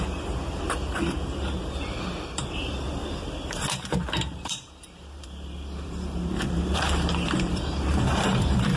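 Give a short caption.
Scattered metallic clicks and clinks from hands handling the exposed gearbox shafts and gears in the opened crankcase of a Gilera Smash 110 engine.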